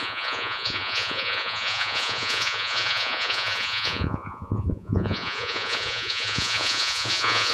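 Tomato wedges and grated cheese sizzling in butter and olive oil in a frying pan over lowered heat. The sizzle drops away for about a second halfway through, and two sharp knocks come near the end.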